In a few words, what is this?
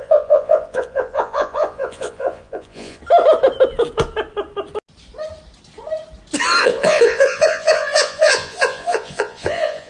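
laughter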